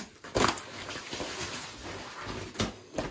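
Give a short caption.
A cloth cover rustling and sliding as it is drawn back off rows of shaped bread dough.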